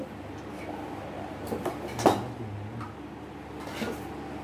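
A few knocks and clinks of kitchen utensils and containers being handled, the loudest about two seconds in, over a steady low hum.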